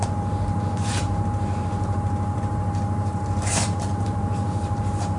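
Game-drive vehicle's engine running at low speed with an even, rapid low pulsing and a steady thin whine above it. Two short rustling bursts come about a second in and again about three and a half seconds in, the second the louder.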